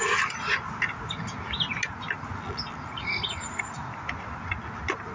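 Scattered bird chirps over faint outdoor background, with two sharp clicks about two and five seconds in as a plastic latched case is handled.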